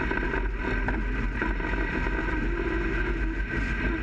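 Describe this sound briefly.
Dirt-track race car engine running steadily, heard from inside the cockpit as the car rolls around the track.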